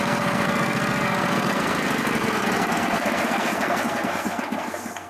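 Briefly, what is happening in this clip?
Briggs & Stratton 531cc engine of a gas-powered air compressor running steadily.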